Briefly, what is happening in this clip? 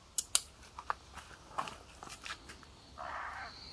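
Victorinox Farmer X Alox reamer working against a bone.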